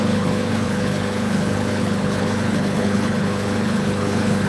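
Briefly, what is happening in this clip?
Vacuum pump of an RF vacuum roller body-contouring machine running with a steady hum and a regular pulsing, the suction cycling on and off.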